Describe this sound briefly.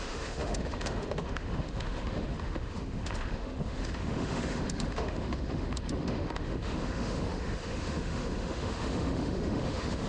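Wind rushing over the helmet camera's microphone as a Rockrider XC 900 mountain bike rolls along a forest trail, with scattered sharp clicks and knocks from the bike over bumps.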